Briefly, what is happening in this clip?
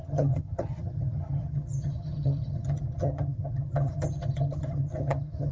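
Steady low rumble with scattered light clicks and taps of a screwdriver working on a metal electrical panel cover.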